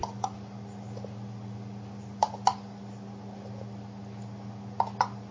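A metal spoon clicking and tapping against the ghee jar and pan as ghee is spooned in: a few sharp light taps, mostly in pairs, over a steady low hum.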